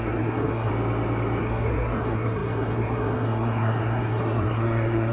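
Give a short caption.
A fishing boat's engine running steadily with a constant low hum, with a few faint clicks now and then.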